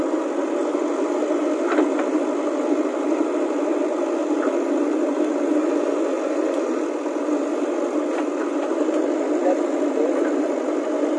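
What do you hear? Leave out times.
JCB 3DX backhoe loader's diesel engine running steadily while it digs soil with the backhoe arm.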